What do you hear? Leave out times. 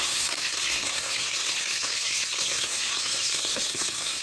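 Fatty Chinese cured pork (larou) sizzling in hot oil in a wok while a spatula stirs and scrapes.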